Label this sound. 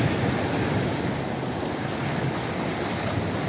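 sea waves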